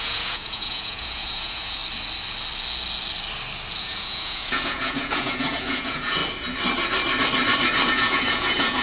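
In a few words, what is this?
brush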